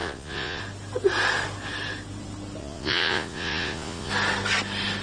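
A woman sobbing: a run of shaky, breathy sobs, about two a second, over a steady low electrical hum.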